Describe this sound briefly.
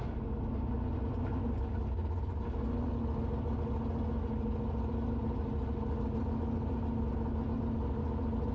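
V8 engine of a Ford Ranger drag truck idling, heard from inside the cab.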